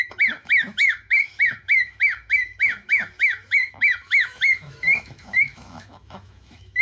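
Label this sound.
cockatiel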